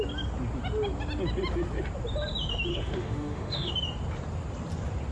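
A busy run of short, high chirping calls, with two descending whistled calls about two and three and a half seconds in.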